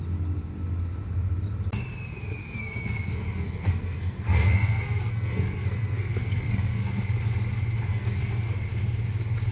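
Thai diesel railcar approaching on the yard tracks, its engine running low and steady. About two seconds in, a long, thin, high squeal starts and slides slightly down in pitch. It grows louder about halfway through and holds to the end.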